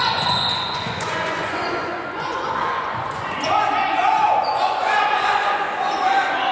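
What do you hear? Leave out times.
Indoor basketball game sounds: players and spectators shouting and calling out over one another, with a basketball bouncing on the hardwood court, all echoing in a large gym.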